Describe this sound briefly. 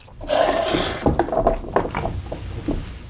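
Close-miked eating of sauce-coated stir-fried instant noodles: wet slurping, chewing and sticky smacking, with chopsticks lifting and stirring the noodles, as a continuous run of small wet clicks and smacks.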